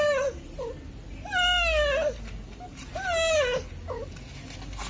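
Cat meowing three times, each meow drawn out for under a second and rising then falling slightly in pitch, about a second and a half apart.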